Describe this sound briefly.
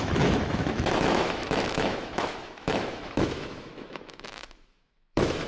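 Fireworks going off: a dense run of bangs and crackling.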